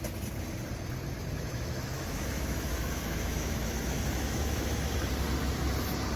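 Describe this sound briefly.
A train passing over a level crossing.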